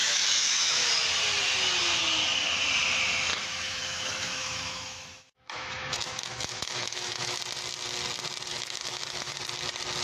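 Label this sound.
angle grinder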